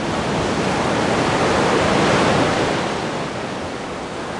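Open-ocean waves and a sailboat's foaming wake rushing and churning past the stern. The rush swells to its loudest about halfway through, then eases off.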